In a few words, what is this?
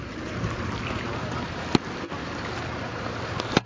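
floodwater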